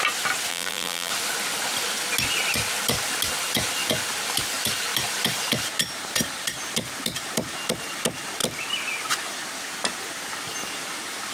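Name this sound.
hatchet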